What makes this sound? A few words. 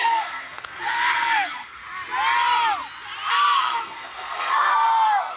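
crowd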